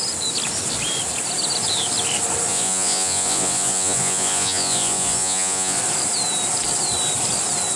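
Steady high-pitched chirring of meadow insects, with scattered short high chirps over it.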